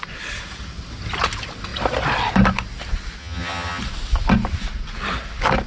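A shovel working waterlogged clay loam in a flooded trench: three sharp thuds about a second or so apart, with water sloshing and splashing around them.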